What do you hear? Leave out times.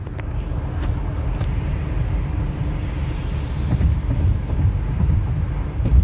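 Car driving at highway speed, heard from inside the cabin: a steady low rumble of road and engine noise, with a few faint clicks.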